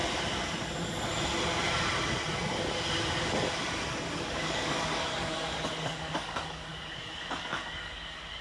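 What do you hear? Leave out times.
West Midlands Railway Class 350 Desiro electric multiple unit passing through the station without stopping.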